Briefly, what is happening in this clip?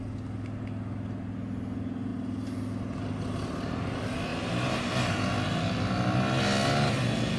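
Honda dirt bike engine growing louder as the bike approaches, revving up and down in pitch as it passes close.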